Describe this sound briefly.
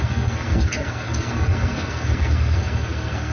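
Dually pickup truck driving slowly through deep snow, heard from inside the cab: a steady low engine and road rumble.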